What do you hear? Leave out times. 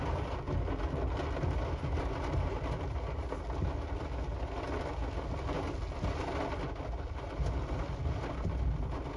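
Heavy rain in a thunderstorm: a steady hiss of rain with frequent sharp drop hits over a low rumble.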